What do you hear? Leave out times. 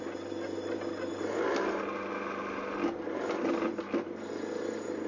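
Leather bell-knife skiving machine running, its motor humming steadily while the rotating bell blade shaves leather from a strap loop to thin it, with a scraping sound.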